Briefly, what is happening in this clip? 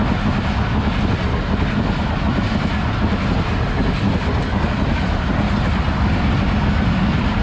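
Passenger coaches of an express train rushing past at about 108 km/h: a loud, steady rush of wheels on rail and wind.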